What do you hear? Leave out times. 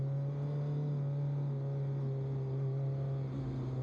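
Honda racing motorcycle's engine, heard from on board: it idles.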